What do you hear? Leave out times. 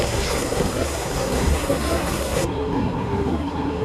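Metro train running, heard from inside the carriage: a steady rumble of wheels on rails.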